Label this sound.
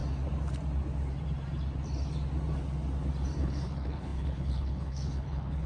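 vehicle engine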